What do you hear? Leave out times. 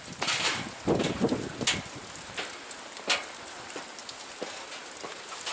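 Steady rain hissing on wet rock.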